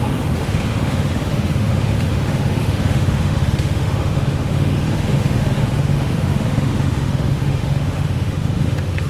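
Steady low rumble with an even hiss of outdoor background noise, with a couple of faint ticks near the end.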